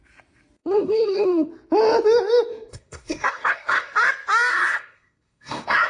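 A man laughing hard in four high-pitched bouts, starting about half a second in.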